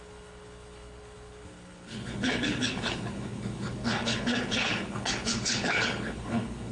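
Baby chimpanzee laughing as it is tickled: bouts of rapid, breathy panting pulses that start about two seconds in, after a low steady hum.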